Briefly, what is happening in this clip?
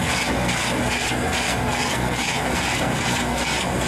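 New Holland TF44 combine harvester running while it cuts and threshes a linseed crop.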